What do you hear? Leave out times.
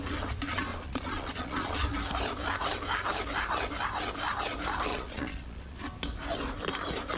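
A spoon scraping around a pot in steady, continuous stirring strokes, working a thickening milk-and-brown-sugar pera mixture over the fire, with two brief pauses.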